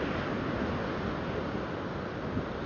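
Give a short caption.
Steady rush of wind buffeting the microphone over lapping harbour water.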